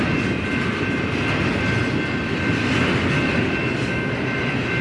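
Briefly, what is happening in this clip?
Double-stack intermodal freight cars rolling past: a steady rumble and rattle of steel wheels on rail.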